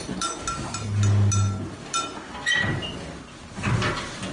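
Sharp metallic clinks, about five in the first two seconds, each ringing briefly, like steel gate or pen hardware being handled. A short low hum comes about a second in, and a couple of duller knocks follow near the end.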